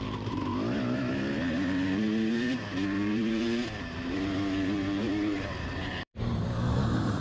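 2001 Honda CR250's single-cylinder two-stroke engine, heard onboard, revving hard and accelerating up through the gears: its pitch climbs and drops back at each shift. The sound cuts off abruptly near the end, and other dirt bike engines are heard around it before and after.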